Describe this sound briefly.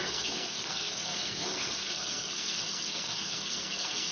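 Water tap running into a sink, a steady rush of water.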